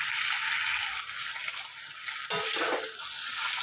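Goat meat and potato pieces sizzling in hot oil in a kadai. From about two and a half seconds in, a spatula scrapes and stirs them around the pan with a few sharp strokes.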